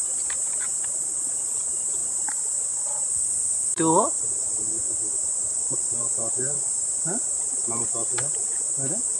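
Steady, high-pitched, unbroken shrill of forest insects such as cicadas or crickets.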